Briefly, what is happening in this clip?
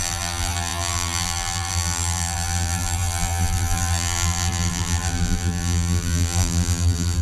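Electric Twister CP Gold RC helicopter running.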